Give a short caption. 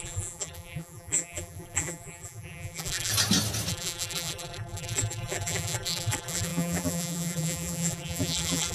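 Small steel parts (bearings, bushings and a sprocket) clinking and clicking as they are handled and fitted into a drive hub.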